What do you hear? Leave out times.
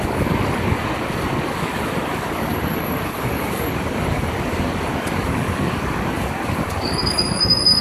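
Steady outdoor city noise of road traffic passing on a street.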